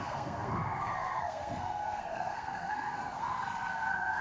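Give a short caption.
Wind rushing over a camera on a moving kiteboard rig, with a wavering high whistle running throughout and the board hissing and slapping over choppy water.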